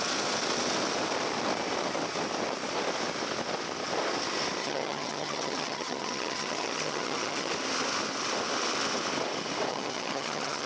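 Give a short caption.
Yamaha XT1200Z Super Ténéré's parallel-twin engine running steadily at riding speed, heard through a steady rush of wind over the microphone.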